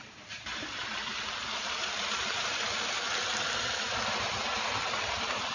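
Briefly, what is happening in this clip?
Chopped peppers and tomatoes sizzling in a frying pan.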